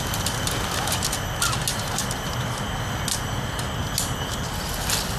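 Tent pole sections clicking and knocking together as the poles are fitted and handled: about eight sharp, uneven clicks, the loudest about four seconds in.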